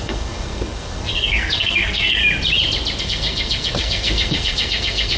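A songbird singing faintly: three quick down-slurred whistles, then a fast even run of short high notes, about five a second.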